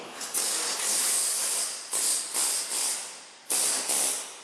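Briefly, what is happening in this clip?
A handheld pneumatic tool runs in repeated short bursts against the sheet-metal seam of a 1968 Camaro's deck filler panel.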